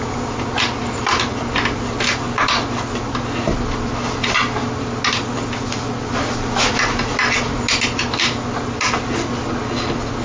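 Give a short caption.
Sharp, irregular clicks and taps of a hand tool on metal hardware as a wooden table's leg screws are tightened by hand, over a faint steady hum.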